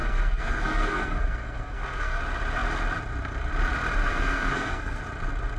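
Honda TRX 250 ATV's single-cylinder engine running under throttle while riding on snow, its revs swelling about half a second in and again in the middle before easing back.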